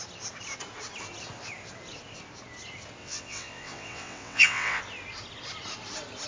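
Birds calling: rapid high chirps and short rising notes, with one loud harsh call a little under four and a half seconds in.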